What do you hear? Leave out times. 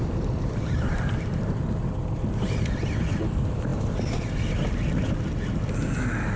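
Wind buffeting the microphone on a boat at sea: a steady low rumble and rush with no distinct mechanical rhythm.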